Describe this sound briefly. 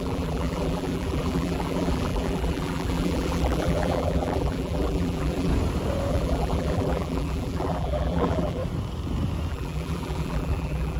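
Bajaj Pulsar NS200's single-cylinder engine pulling under throttle at road speed, heard from the rider's helmet with heavy wind rush over the chin-strap-mounted phone's microphone.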